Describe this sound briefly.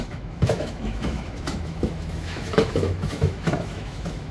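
Tackle packages being handled and pulled out of a cardboard box: a run of knocks and clatters.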